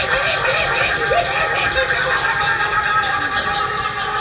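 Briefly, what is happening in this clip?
Several voices sounding at once in a dubbed anime soundtrack, a steady jumbled clamour with no single clear speaker.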